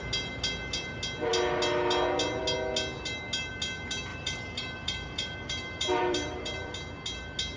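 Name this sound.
train horn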